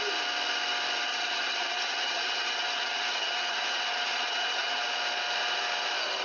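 Milling machine spindle turning a fly cutter with a high-speed steel bit, taking a light, dry finishing pass across a cast metal base: a steady hiss with several steady tones. It cuts off suddenly about six seconds in.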